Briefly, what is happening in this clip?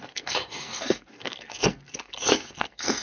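Close-up chewing and crunching of a mouthful of stir-fried seaweed stems, in a run of irregular bites.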